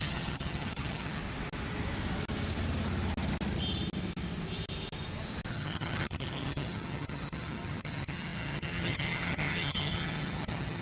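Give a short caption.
Street traffic running steadily: vehicle engines and road noise, with a few short high tones over it.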